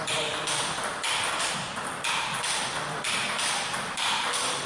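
Table tennis ball in a rally, sharp clicks of the ball bouncing on the table and striking the paddles, coming in pairs about once a second.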